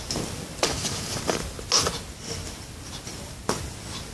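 Hands handling a cardboard DVD box set while taking off its plastic wrapping: faint rustling with three sharp clicks, the middle one loudest.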